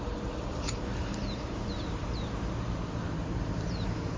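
Steady low mechanical drone, like a motor running or road traffic. There is a sharp click about a second in, and a few short, high, falling chirps.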